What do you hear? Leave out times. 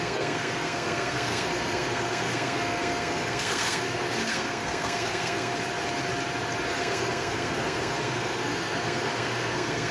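Gas forge's electric blower running steadily with a constant whine.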